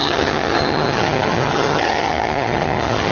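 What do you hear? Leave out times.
Squash rally: the ball striking rackets and smacking against the walls of the court, many sharp hits in an irregular rhythm, with shoes squeaking briefly on the wooden court floor.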